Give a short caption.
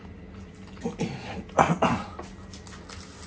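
Close-up eating sounds: chewing and biting on a ham sandwich, with scattered small clicks and a few short mouth noises.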